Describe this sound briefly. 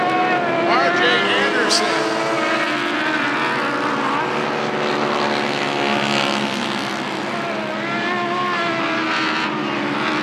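Several racing UTV (side-by-side) engines running hard together, their pitch rising and falling over and over as the drivers work the throttle.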